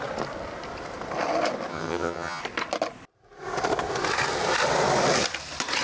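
Skateboard wheels rolling on concrete, with sharp clacks and knocks of the board. The sound cuts out briefly about three seconds in, then the rolling starts again.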